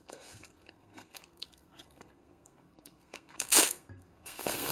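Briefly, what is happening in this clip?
Close-miked eating sounds: Paldo bibimmyeon cold spicy noodles being chewed.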